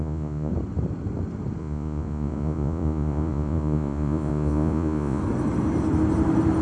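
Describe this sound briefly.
EP07 electric locomotive with its train of passenger coaches.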